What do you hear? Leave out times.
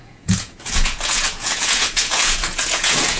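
Hands opening a box of trading cards and tearing into its foil pack.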